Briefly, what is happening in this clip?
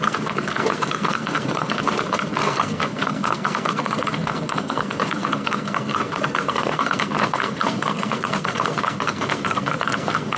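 Hoofbeats of three Shetland ponies trotting together on a tarmac road: a quick, dense, uneven clatter of hooves.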